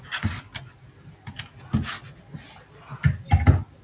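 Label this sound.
computer mouse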